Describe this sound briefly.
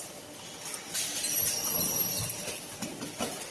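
Aluminium solar-frame production line machinery running.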